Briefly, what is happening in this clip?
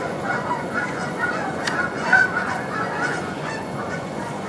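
A large flock of geese honking, a continuous chorus of many overlapping calls.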